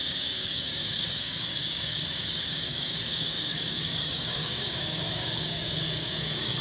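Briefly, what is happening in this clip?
Steady outdoor background noise.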